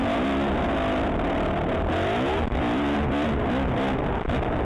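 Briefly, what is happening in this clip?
Enduro motorcycle engine revving up and down continuously as the bike is ridden along a dirt trail, loud on the onboard camera's microphone.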